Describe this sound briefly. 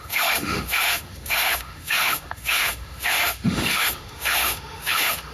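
Cow being milked by hand.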